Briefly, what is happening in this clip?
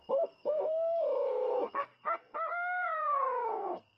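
Hooting-stick owl call blown in four loud bursts. Each burst is a quick run of about half a dozen hoots that ends in a long, drawn-out falling hoo. Fainter falling owl hoots come in the gaps between the bursts.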